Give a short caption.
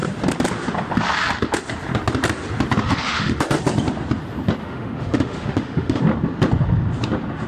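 Fireworks and firecrackers going off all around, a dense, unbroken crackle of overlapping bangs.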